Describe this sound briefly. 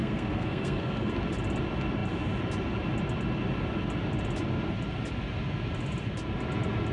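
Cabin noise of a Boeing 777-300ER on descent: a steady rush of air and the whine of its GE90 engines, several steady tones over a low rumble.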